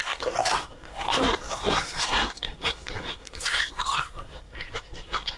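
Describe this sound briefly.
Close-miked biting and chewing of a block of coloured frozen ice: many sharp, irregular crunches as chunks are bitten off and crushed between the teeth.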